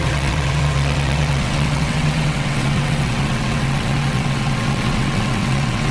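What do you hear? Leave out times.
Kawasaki Z1000SX's 1043 cc inline-four engine idling steadily through a carbon-fibre aftermarket silencer, with no revving.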